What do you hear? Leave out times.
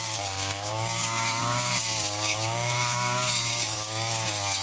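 Backpack brush cutter's engine running at high revs while cutting grass.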